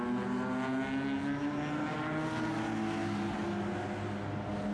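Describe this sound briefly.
Several high-performance sports cars lapping the circuit, their engines rising and falling in pitch through gear changes as they pass and overlap.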